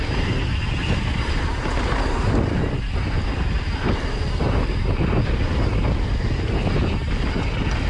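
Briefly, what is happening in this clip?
YT mountain bike riding fast down a dirt trail: a steady rush of tyre and wind noise, with the chain and frame rattling and knocking over bumps.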